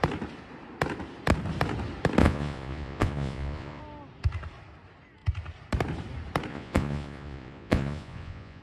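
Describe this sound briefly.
Japanese aerial firework shells launching and bursting close by.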